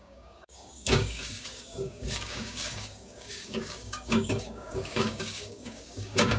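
Stiff whole-wheat dough being kneaded and pushed around a stainless steel plate: irregular soft thumps and scrapes of dough against the steel and of the plate shifting. It starts with a sharper knock about half a second in.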